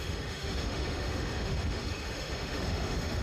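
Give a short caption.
Steady rushing roar of wind and fire, with low rumbling gusts buffeting the microphone.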